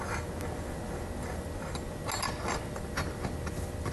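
A few faint, sharp clicks and taps of metal lighting hardware: a shoe-mount bracket with a flash and receiver being fitted onto a softbox connector. The clicks come in a small cluster a little past halfway.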